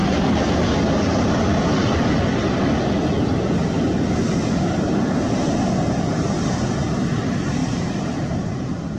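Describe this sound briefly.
Boeing 737 airliner's twin CFM56 jet engines on final approach, passing close overhead.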